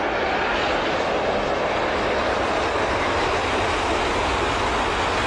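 Airbus A350 airliner's twin turbofan engines at takeoff thrust during the takeoff run and lift-off: a loud, steady jet noise.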